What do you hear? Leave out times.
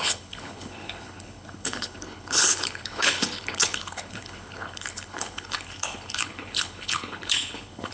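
Close-up mouth sounds of eating braised pork trotter and rice: wet chewing, lip smacks and sucking at the meat, with short clicks of chopsticks against a ceramic bowl.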